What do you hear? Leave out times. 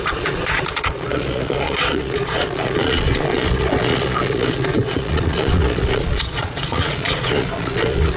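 Thick, fluffy freezer frost, grown with a humidifier, being pressed and crushed close up: dense squeaky crunching and crackling without a break.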